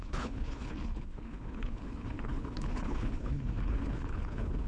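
Mountain bike rolling fast down a dirt and gravel trail: wind buffeting the microphone as a low rumble, tyres running over dirt and loose stones, and many short clicks and rattles from the bike.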